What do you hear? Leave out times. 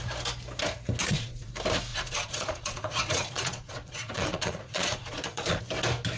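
Irregular plastic clicks, snaps and rattles from an Epson WF-2650 inkjet printer's casing and internal parts being handled and pried loose by hand.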